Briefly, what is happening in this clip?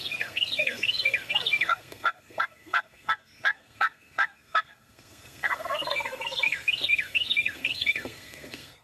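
Wild turkey calls.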